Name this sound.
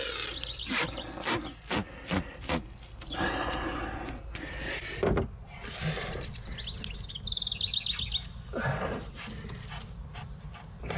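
masking tape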